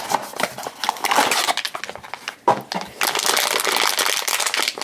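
A cardboard blind box being handled and opened, with scattered clicks and rustles and one sharp snap, then a foil blind bag crinkling steadily from about three seconds in as it is pulled out and handled.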